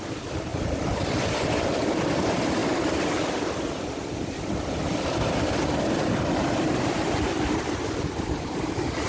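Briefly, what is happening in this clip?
Sea surf with large waves breaking on the shore.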